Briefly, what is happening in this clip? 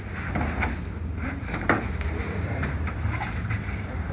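Aikido partners moving barefoot on a foam mat, with cloth rustling and a few sharp knocks or slaps.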